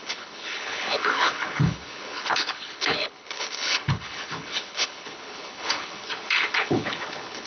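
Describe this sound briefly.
Screwdriver and hands working the plastic chassis of a Vorwerk VR100 robot vacuum.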